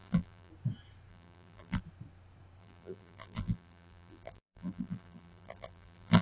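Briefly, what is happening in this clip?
Scattered faint clicks and taps of a computer mouse and keyboard at irregular intervals.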